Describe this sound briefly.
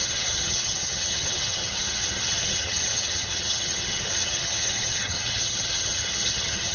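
Long-handled gas cutting torch hissing steadily as its flame and oxygen jet cut through a steel sheet pile, with a low steady hum underneath.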